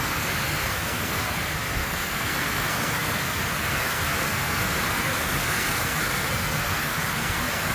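Heavy rain pouring down steadily onto flooded paved ground, a loud, even hiss that does not let up.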